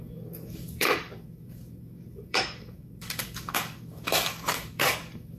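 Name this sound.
handling noise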